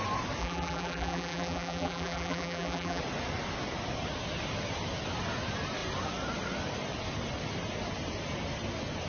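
Waterfall rushing: a steady, dense roar of falling water.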